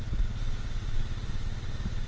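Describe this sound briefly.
Avant 218 compact loader's engine running steadily as the machine drives slowly, a low rumble with a thin steady whine above it.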